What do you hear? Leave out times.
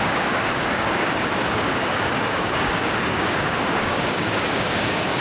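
Waterfall cascading over boulders, heard close up as a steady, loud rush of whitewater.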